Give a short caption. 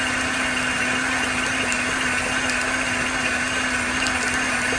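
Royal Dirt Devil hand vacuum's motor running steadily while it lies in a rain puddle, a constant hum with a higher whine over it. Faint scattered ticks of raindrops sound through it.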